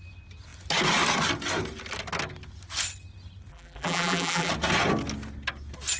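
A trowel scraping up and tipping gritty wet concrete mix into a fence-post hole: two scrapes, each about a second long, and two sharp metallic clinks that ring briefly, one near the start and one near the end.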